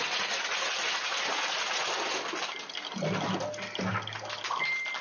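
Water running in a thin stream from a water dispenser's tap into a glass, a steady splashing trickle that gets weaker after about three seconds.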